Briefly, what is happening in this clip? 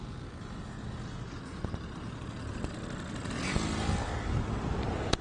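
Road traffic on a town street: a steady low rumble of engines.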